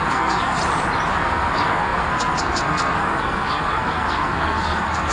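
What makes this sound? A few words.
birds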